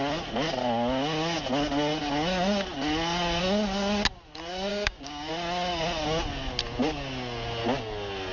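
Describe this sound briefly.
KTM 150 two-stroke dirt bike engine being ridden hard, its pitch rising and falling constantly as the throttle is worked on and off.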